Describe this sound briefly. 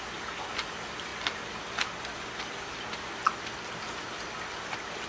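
A person eating cold noodles: small wet clicks of chewing, and chopsticks ticking against a ceramic bowl.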